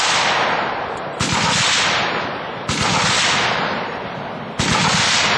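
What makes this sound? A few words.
machine gun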